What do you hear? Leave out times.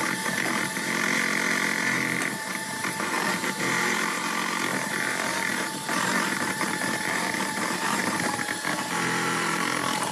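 Electric hand mixer running steadily, its beaters whisking cake batter in a stainless steel bowl, with irregular clicks.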